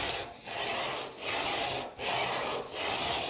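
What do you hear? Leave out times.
Steel back of a new wood chisel rubbed back and forth on dry 100-grit sandpaper glued to a flat board.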